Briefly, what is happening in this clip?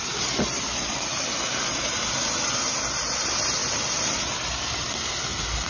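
Hand-held sparkler burning with a steady fizzing hiss, with a few sharp crackles from the spark shower.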